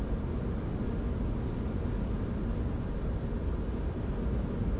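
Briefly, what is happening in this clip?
Boeing 737-800 flight-deck noise on final approach: a steady rushing of airflow and engines that holds level throughout.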